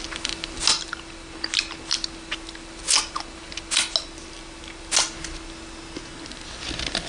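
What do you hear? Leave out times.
Close-up mouth sounds of eating ice cream off a small plastic spoon.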